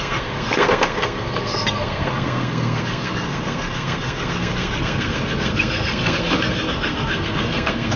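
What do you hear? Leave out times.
Hacksaw cutting into the steel body of a car shock absorber held in a vise.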